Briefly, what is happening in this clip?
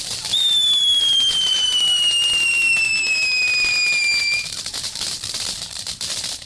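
Ground fountain firework spraying sparks with a continuous crackling hiss.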